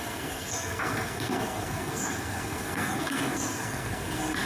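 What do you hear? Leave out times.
A kitten playing with a string tied to a gold-coloured pedestal bowl.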